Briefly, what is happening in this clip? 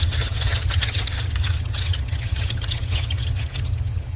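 Paper and plastic fries packaging crinkling and rustling as it is handled and crumpled, in irregular bursts of fine crackle.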